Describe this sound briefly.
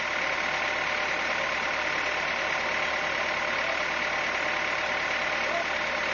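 Sawmill machinery running steadily, with a sustained whine.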